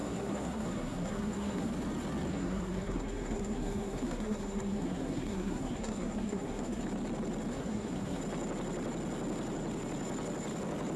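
Boeing CH-47 Chinook tandem-rotor helicopter hovering close overhead: a loud, steady rotor beat with a thin, constant high whine.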